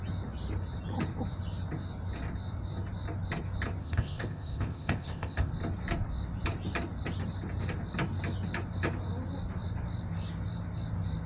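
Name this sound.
chicken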